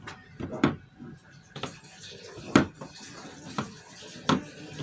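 Light clicks and taps of small candies and hands on a plastic table and plastic bowls, about six at an irregular pace. The loudest comes a little before the middle.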